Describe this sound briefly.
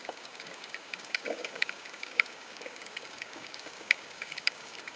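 Underwater ambience over a shallow rocky seabed: a steady faint hiss with irregular sharp clicks and crackles scattered throughout.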